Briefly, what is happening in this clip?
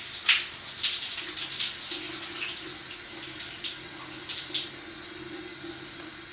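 Shower running: water spraying from an overhead shower head and spattering on a person and the tiles.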